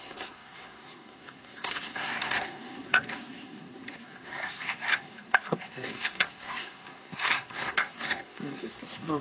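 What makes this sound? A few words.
hammer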